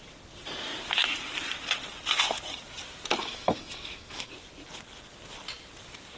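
A knife chopping on a wooden cutting board: about five sharp, irregular knocks, the loudest about three seconds in, then a few faint taps.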